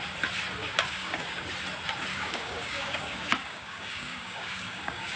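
Crumbly ground-fish bait mix being rubbed and mixed by hand in a plastic tray: a steady gritty rustle with scattered sharp clicks against the tray.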